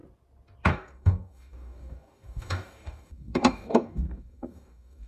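Scattered light knocks and clicks from a screwdriver turning the adjusting screw of a concealed Blum cabinet hinge while the cabinet door is handled. They start about half a second in, after a short hush.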